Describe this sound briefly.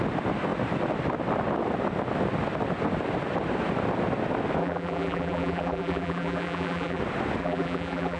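Whitewater rushing steadily through the rapids below a small river waterfall.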